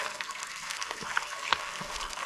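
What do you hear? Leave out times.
Steady rush of a small creek.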